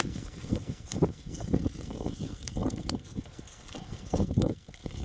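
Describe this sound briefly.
Mountain bike riding down a leaf-covered dirt singletrack: tyres rolling over dry leaves and dirt, with the bike rattling and knocking irregularly over the bumps.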